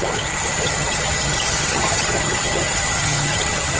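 Water running steadily through a drainage culvert, a continuous rushing trickle.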